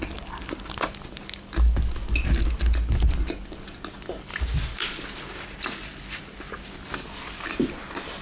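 Close-miked biting and chewing of a soft bagel filled with smoked salmon and cream cheese: mouth clicks and wet chewing sounds scattered through, with a louder low muffled rumble about one and a half seconds in that lasts a second and a half.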